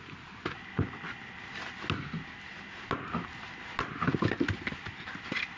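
Axe chopping firewood: four sharp blows about a second apart, then a quick run of lighter knocks.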